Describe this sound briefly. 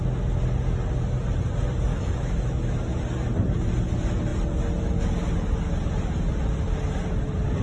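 Steady noise inside a moving car's cabin in heavy rain. Tyres hiss on the wet road and rain beats on the car, over a low road and engine rumble.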